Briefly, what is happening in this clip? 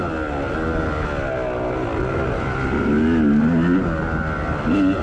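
Yamaha YZ250 two-stroke dirt bike engine under way, revving up and dropping back several times as the throttle is worked.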